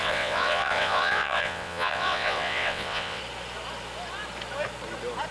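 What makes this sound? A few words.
voices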